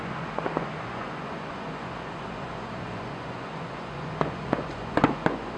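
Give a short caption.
Aerial fireworks display going off.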